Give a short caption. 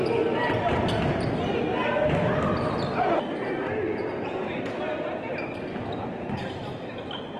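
Live gym sound of a basketball game: a ball dribbling on a hardwood court amid players' and spectators' voices.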